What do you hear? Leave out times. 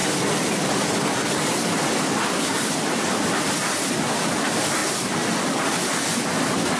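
Planeta sheetfed offset printing press, modified to print metal sheets, running.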